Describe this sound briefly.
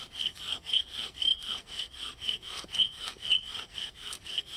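Bow drill being worked fast for a friction fire.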